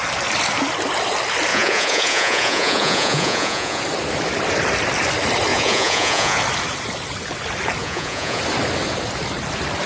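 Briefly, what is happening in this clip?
Sea waves washing onto a shore.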